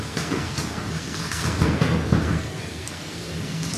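Combat robot arena sound: a steady low hum under a noisy background, with a few faint knocks and clatters around the middle.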